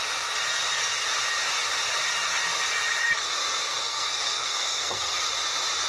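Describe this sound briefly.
Sawmill saw running steadily and cutting through a wooden plank: a continuous high hiss with a faint whine, broken by a few small knocks.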